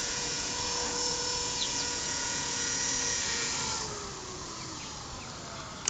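Small electric RC helicopter (Honey Bee CP2) hovering: a steady whine of motor and rotor at several even pitches. About four seconds in the whine fades and a lower tone slowly falls in pitch as the rotor slows, and a sharp click comes near the end.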